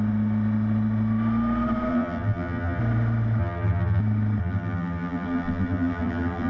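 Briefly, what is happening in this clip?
Honda CBR600RR's inline-four engine running at low speed in traffic.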